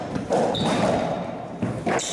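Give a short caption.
Racquetball rally in an enclosed court: the ball strikes racquets and walls in a quick, irregular run of sharp hits, with many short high squeaks from shoes on the court floor.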